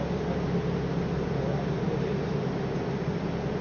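MBTA Red Line subway car running, heard from inside the car: a steady rumble with a low hum.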